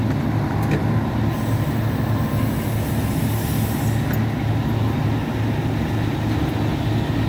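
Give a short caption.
Fire truck's diesel engine idling steadily.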